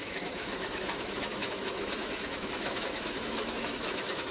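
Massey Ferguson tractor's diesel engine running under load while its front-mounted reaper's reciprocating cutter bar chatters, cutting standing wheat. The sound is a steady, rapid, even clatter.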